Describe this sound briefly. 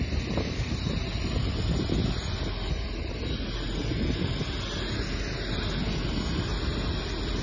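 High-pressure water spray from a car wash wand hitting a car's doors, window and wheel: a steady hiss and spatter with no let-up.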